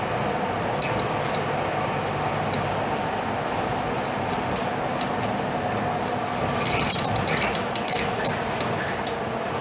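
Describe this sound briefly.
Interior of a Scania K320UB city bus at cruising speed: a steady engine and road hum, broken a few times by short bursts of rattling and clinking from loose fittings as the bus rides over the road.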